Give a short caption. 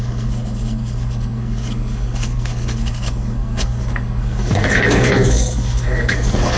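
Rubbing and scratching of the laptop's CPU cooler being wiped clean of old thermal paste.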